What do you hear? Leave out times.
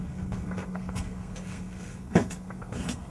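Knocks and bumps of someone climbing in through a window frame.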